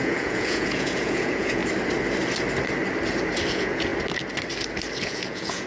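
Irregular clicks and taps, most of them between about two and a half and five and a half seconds in, as a geometry box and its cardboard packaging are handled, over a steady background hum.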